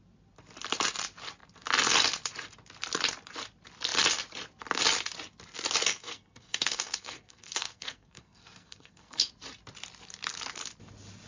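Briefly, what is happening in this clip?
Hands squishing and kneading slime in a glass bowl: quick, irregular crackling and popping as air pockets in the slime burst and squelch.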